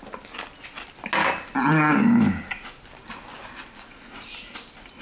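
A man groans in disgust at a mouthful of brown sugar that tastes bad to him: a harsh burst about a second in, then a wavering groan that drops in pitch before breaking off.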